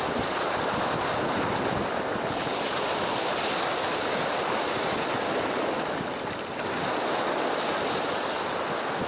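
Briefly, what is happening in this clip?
Sea surf.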